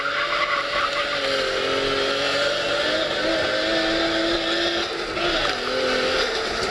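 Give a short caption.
Drift car heard from inside the cabin, its engine revs rising and falling again and again through the corners while the tyres squeal and skid continuously.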